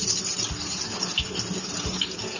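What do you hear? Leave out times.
Onion-garlic paste and ground spices sizzling in hot oil in a kadhai, with a plate and spatula clinking and scraping against the pan.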